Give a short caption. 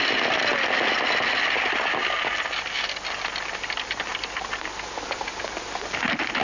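Hoofbeats of a galloping horse team and the rattle of a horse-drawn stagecoach.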